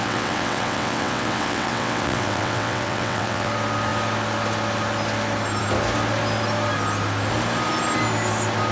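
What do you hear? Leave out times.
The engine of a 1989 Al-Jon 400 metal baler running steadily and loudly. Its note changes several times as the load on it shifts.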